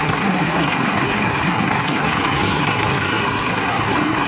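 Eicher 555 tractor's diesel engine running steadily with an even, fast throb.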